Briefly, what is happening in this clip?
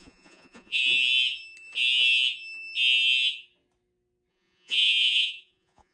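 Fire alarm horn sounding in the temporal-three evacuation pattern.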